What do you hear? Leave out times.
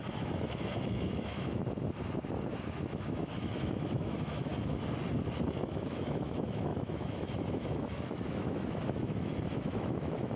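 Wind buffeting the microphone of a moving motorcycle, mixed with road and traffic noise: a steady low roar.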